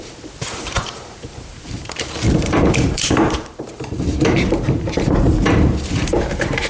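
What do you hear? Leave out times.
Scattered clicks, rustles and scrapes of grey-sheathed twin-and-earth electrical cable being stripped with automatic wire strippers, the outer sheath cut and pulled off the cores, with a few louder handling noises along the way.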